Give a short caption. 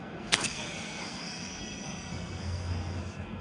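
Fishing reel being cranked to retrieve a topwater lure, with faint regular ticking over the low noise of calm water and open air.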